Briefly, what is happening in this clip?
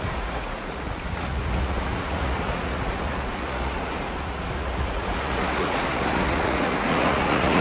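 Sea swell washing over and around boulders.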